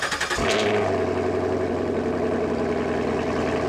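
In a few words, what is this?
engine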